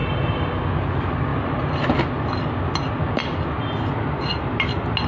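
Metal spoon clinking and scraping against a ceramic plate while stirring powder into a paste, with scattered sharp clicks from about one and a half seconds in.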